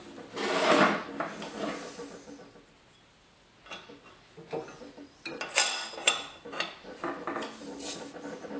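Hands rubbing and sliding across a scroll saw's metal table, then a run of sharp clicks and knocks, loudest about six seconds in, as a plastic throat-plate insert is fitted into the table's opening.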